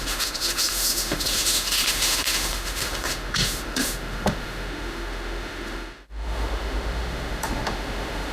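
Handling noises: a run of small clicks, taps and rustles, with several sharper knocks between about three and a half and four and a half seconds in. About six seconds in the sound cuts out briefly, then a steady low hum continues with a couple of faint clicks.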